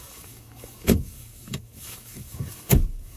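Two sharp knocks about two seconds apart, with a few lighter clunks between, from the rear jump seats and storage of a Toyota Tacoma cab being handled.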